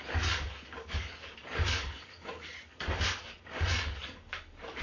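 Turbocharged Loncin pit bike engine being kicked over repeatedly with the kick-starter, about seven regular pulses with a low thump and a hiss each. The engine turns over without firing.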